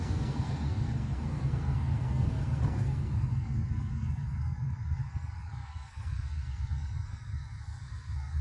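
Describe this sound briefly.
Steady low engine and road rumble of a car moving in slow traffic, heard from inside the cabin, with a few light clicks.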